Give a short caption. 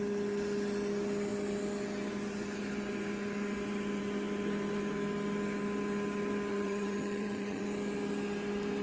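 Roborock S5 robot vacuum running on carpet: a steady motor hum from its suction fan and brushes.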